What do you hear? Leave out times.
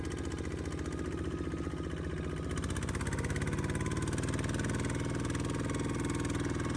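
Single-cylinder diesel engine of a two-wheel walking tractor running steadily while pulling a trailer through mud.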